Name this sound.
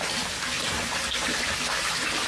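running water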